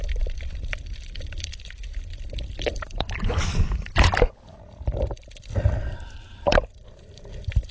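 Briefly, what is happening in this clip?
Seawater sloshing and gurgling around a spearfisher's camera at the surface and underwater, with several sharp knocks.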